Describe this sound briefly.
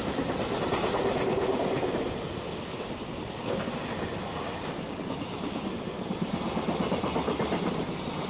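A JR Freight EH500 electric locomotive comes out of a tunnel and passes, hauling a container freight train.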